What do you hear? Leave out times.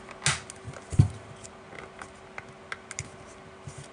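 Irregular plastic clicks and taps as the Asus Nexus 7 tablet's back cover is pressed and snapped into place around its edges by hand, over a faint steady hum.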